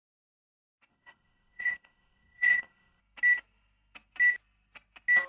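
Film-leader countdown beeps: six short, high beeps, one just under every second, starting about two seconds in. Other tones come in under the last two.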